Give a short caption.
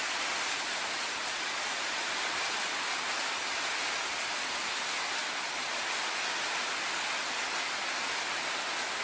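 Steady rain, a constant even hiss that never lets up.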